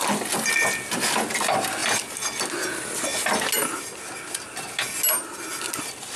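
Irregular metallic clicks and knocks from the drive belt being worked off the electric PTO clutch pulley under a John Deere LA145 riding mower, the pulley turned and handled by hand.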